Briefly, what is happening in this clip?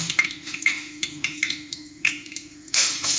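Sliced red onions frying in a little oil in a frying pan.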